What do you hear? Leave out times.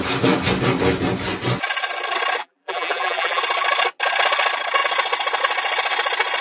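Japanese ryoba pull saw cutting solid ash on its crosscut teeth, in quick repeated strokes. It is finishing through the remaining wood of a 45-degree chamfer that a track saw left uncut.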